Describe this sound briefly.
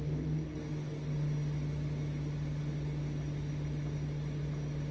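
Steady low mechanical drone of pushback machinery at an Airbus A350's nose gear, a constant hum with overtones.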